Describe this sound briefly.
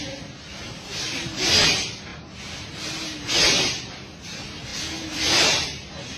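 A congregation chanting zikr in unison.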